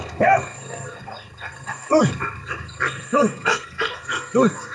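Belgian Malinois barking four times, about one bark every second and a bit, the first the loudest.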